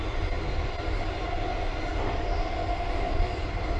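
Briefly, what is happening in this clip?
185 series electric train running at speed: a steady rumble of wheels on rail with a steady hum over it.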